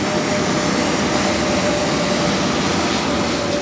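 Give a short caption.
Pair of coupled 3ES5K 'Ermak' electric locomotives running light past at close range. Wheels rumble on the rails under a steady whine.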